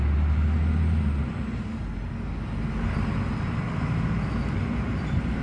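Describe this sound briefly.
Volvo B9SALF articulated bus under way, heard from inside the cabin: the Volvo D9B diesel and Voith automatic transmission running, with a continuous low rumble of engine and road noise.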